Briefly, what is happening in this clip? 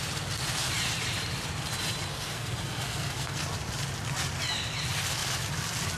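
Macaques scuffling and play-wrestling in dry leaf litter.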